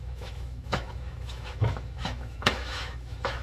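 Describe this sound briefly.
Serving spoon scraping and knocking against a mixing bowl in irregular strokes as stock-soaked bread stuffing is mashed and mixed.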